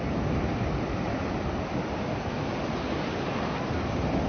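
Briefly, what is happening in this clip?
Sea surf breaking and washing through the shallows.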